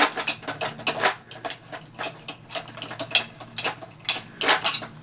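A 3/32 hex key turning a set screw in a 3D-printed plastic grip mount: a run of irregular small clicks and ticks as the key works and knocks against the plastic.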